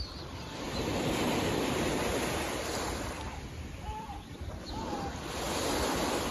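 Calm sea lapping against shoreline rocks: a soft wash of small waves that swells about one and a half seconds in and again near the end. A few faint short bird chirps are heard over it.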